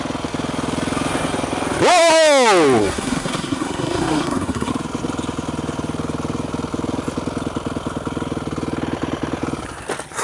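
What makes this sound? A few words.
dirt bike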